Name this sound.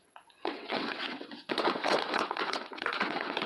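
crinkling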